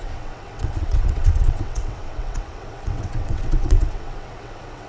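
Typing on a computer keyboard: two short runs of keystrokes, one starting about a second in and one about three seconds in, the second ending on a sharper key press near four seconds.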